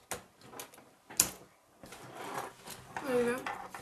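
Plastic K'nex rods and connectors being snapped together by hand: a few sharp plastic clicks, the loudest about one and a half seconds in, followed by handling rustle.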